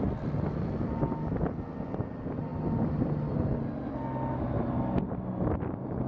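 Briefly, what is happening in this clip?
Komatsu S6D125 six-cylinder diesel of an articulated haul truck running as the truck drives on gravel.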